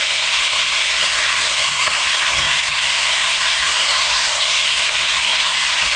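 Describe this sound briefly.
Skin-on chicken pieces sizzling in hot olive oil in a Dutch oven, skin side down.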